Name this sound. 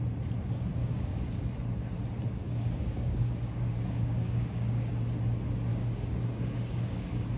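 boat engine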